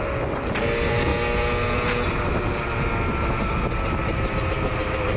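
Beta RR 50cc two-stroke enduro motorcycle engine running at a steady cruise while riding, its pitch holding, then shifting in small steps. Heavy wind rumble over the microphone sits underneath.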